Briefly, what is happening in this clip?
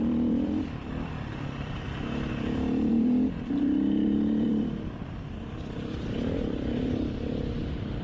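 Dirt bike engine under way on a trail, the throttle opening and closing, with several louder bursts of acceleration between quieter stretches, heard from a helmet-mounted camera.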